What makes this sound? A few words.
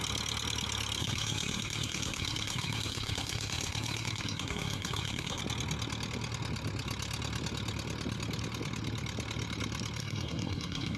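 tractor engine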